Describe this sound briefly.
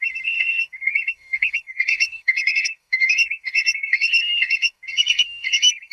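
Stone-curlew (karawan) calling.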